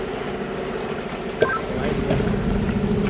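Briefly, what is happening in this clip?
Small work boat's engine running steadily, an even low pulsing under a constant hum.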